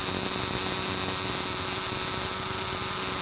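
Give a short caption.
Cicada calling.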